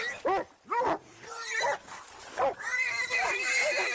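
Wild hog squealing over and over: a string of short squeals that rise and fall in pitch, then one longer drawn-out squeal near the end. These are the squeals of a hog caught and held by hunting dogs.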